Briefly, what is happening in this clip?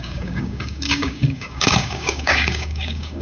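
A cardboard cream cheese box being handled and torn open: scattered clicks, rustling and crinkling.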